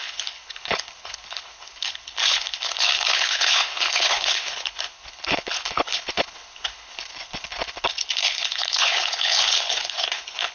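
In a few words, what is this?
foil wrapper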